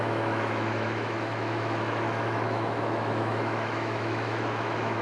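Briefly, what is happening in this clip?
Claas Mercator 75 combine harvester running steadily: a constant low engine hum under an even mechanical noise.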